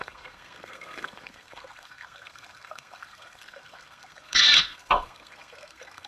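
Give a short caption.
Shallow water trickling steadily over rocks.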